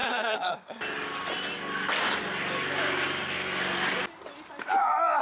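A vehicle engine runs steadily for about three seconds with a low, even drone, then cuts off suddenly. A sharp knock comes partway through. Brief laughter comes at the start and near the end.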